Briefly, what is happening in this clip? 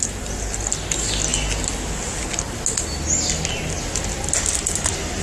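Scattered sharp clicks and taps over a steady low rumble.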